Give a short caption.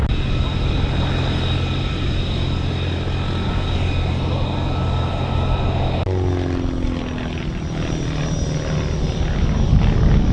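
Aerobatic biplane's piston engine running steadily at idle on the ground.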